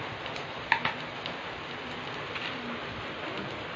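Sliced onions and carrots sizzling steadily in oil in a nonstick frying pan, with one sharp tap about a second in.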